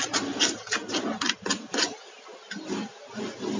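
Chili paste being ground and scraped in a stone mortar (cobek) with a pestle and a silicone spatula: gritty rubbing broken by sharp clicks and knocks. The clicks come thick at first and thin out about halfway through.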